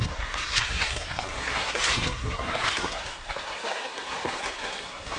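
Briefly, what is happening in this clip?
Wind buffeting the microphone.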